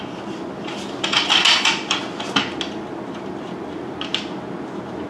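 Plastic toy Tyrannosaurus rex stomped along a tabletop in a few quick clacks: a cluster about a second in, one more a second later, and a couple of fainter taps near the end.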